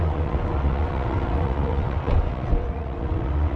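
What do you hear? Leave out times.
Excavator's diesel engine running steadily with its hydraulics whining over the top as it digs and loads.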